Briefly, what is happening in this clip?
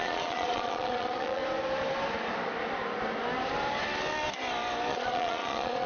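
Ferrari 458 Challenge race cars' V8 engines accelerating hard one after another, each engine note rising through repeated upshifts, the cars overlapping in a continuous loud pack.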